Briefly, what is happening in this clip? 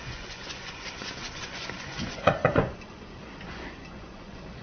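Egg frittata sizzling in a nonstick frying pan, with a few sharp knocks of the pan.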